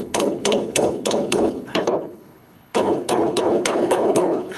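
Hammer blows on a steel sway bar mounting clamp backed by a dolly, closing the clamp around its bushing. The blows come in two quick runs of about five strikes a second, with a pause of about a second between them, and each blow rings briefly.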